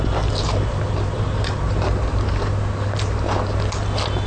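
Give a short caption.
Close-miked chewing and lip-smacking of two people eating cooked leafy greens (saag) and rice by hand, with many small wet clicks and smacks, over a steady low hum.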